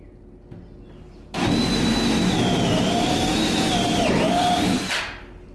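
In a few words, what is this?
drill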